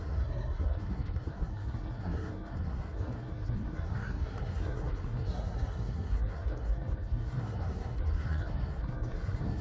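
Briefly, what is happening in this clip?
Freight train of autorack cars rolling steadily past, a continuous low noise of steel wheels on the rails.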